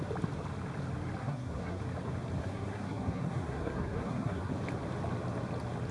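Steady low engine drone of a boat under way, with wind and water rushing over the microphone.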